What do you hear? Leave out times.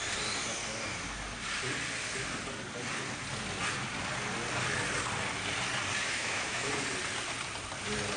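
Small electric motors of vintage slot cars whirring as the cars race around the track, with people talking in the background.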